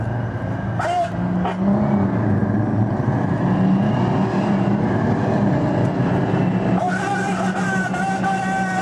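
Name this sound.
tank engine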